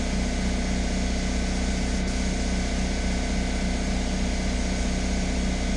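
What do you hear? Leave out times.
Steady motor drone of a spray-painting air supply, with the hiss of an HVLP spray gun laying a coat of clear on the panel. The sound is unbroken and even, with a fast low pulsing under it and a thin high whine above.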